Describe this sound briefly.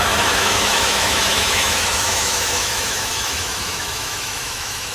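DF7G-C diesel locomotive's engine and cooling fans running loud at close range while the trains pass each other, over a steady rail rumble.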